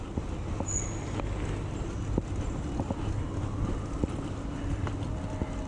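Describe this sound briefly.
Mountain bike ridden along a city street and cycleway, heard through a chest-mounted camera: a steady low rumble of wind and tyres, with light clicks and rattles from the bike and traffic going by.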